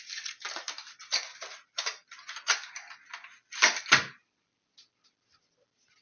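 Craft supplies handled on a tabletop: a quick run of short scrapes and clicks, the loudest pair about three and a half seconds in, then only a few faint ticks.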